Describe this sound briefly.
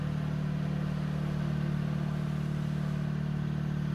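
Diesel truck engine running steadily under crane operation, powering the Terex Telelect C5050 crane's hydraulics, with faint steady whine tones above the engine drone.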